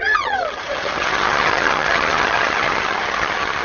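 A couple of sliding vocal whoops right at the start, then audience applause that rises and slowly fades away.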